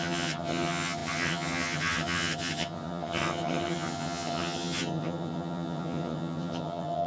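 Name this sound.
wood lathe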